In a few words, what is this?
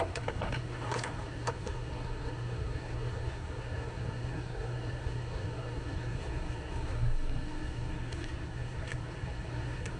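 metal clinks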